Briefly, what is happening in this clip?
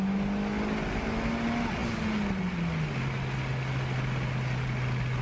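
Turbocharged 4G63 four-cylinder of a first-generation Eagle Talon, running E85 at about 26 psi of boost, heard from inside the cabin.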